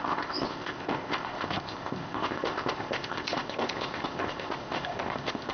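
Close-miked eating mouth sounds: wet chewing, lip smacks and tongue clicks in a quick irregular run, several a second, busiest and loudest through the middle.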